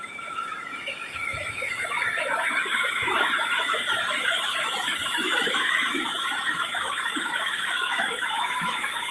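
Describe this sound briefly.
Waterfall and creek water rushing over rocks, under a steady high-pitched shrill of several held tones.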